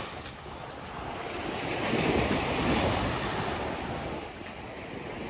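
Ocean surf breaking and washing up a sandy beach, with wind buffeting the microphone. The wash swells louder from about one and a half to three and a half seconds in as a wave runs up the sand.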